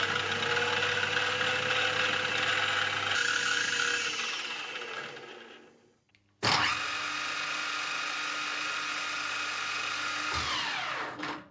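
Optimum MH 22V mini mill's spindle running at speed with a steady whine, switched off about three seconds in and winding down. It starts again suddenly about six and a half seconds in, runs steadily, then spins down with a falling whine near the end.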